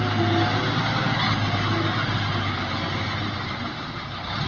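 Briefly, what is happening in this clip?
Hyundai 5-ton dump truck's diesel engine running with a steady low drone as the truck manoeuvres.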